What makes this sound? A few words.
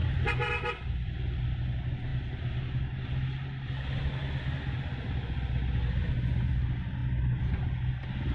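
car engine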